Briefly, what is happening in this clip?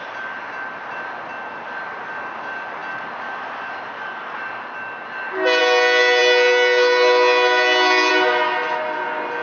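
Richmond Pacific Knoxville Locomotive Works SE15B diesel locomotive moving slowly with a low rumble and a faint steady whine.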